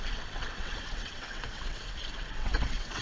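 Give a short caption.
Crew paddling a big voyageur canoe, with paddle blades stroking the water and water rushing along the hull.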